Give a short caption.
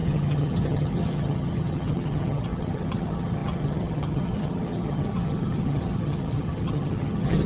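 Engine hum and road noise of a vehicle driving on wet pavement, heard from inside the cabin. The engine's low hum steps up and down in pitch as the speed changes.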